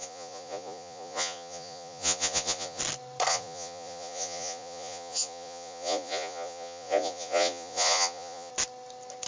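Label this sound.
hand tool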